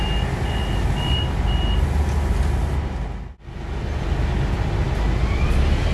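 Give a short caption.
Cabin sound of a Scania Citywide II LF CNG city bus under way: the steady low rumble of its 9-litre five-cylinder gas engine and the road, with a faint high whine that rises and falls in pitch as the bus speeds up and slows.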